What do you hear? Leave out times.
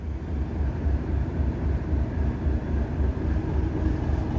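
Class 37 diesel locomotive 37254 with its English Electric V12 engine, a deep pulsing diesel rumble.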